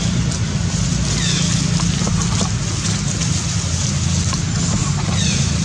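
Outdoor ambience: a steady low rumble, with a few runs of quick high falling chirps and some faint clicks.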